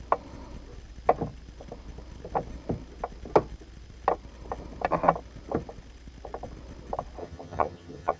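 Hands handling thread and fabric at a sewing machine's needle and presser foot, making scattered irregular clicks and small taps.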